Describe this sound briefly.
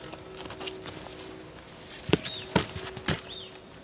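A dog's paws thudding and crunching in snow on a trampoline mat: a handful of irregular steps and hops.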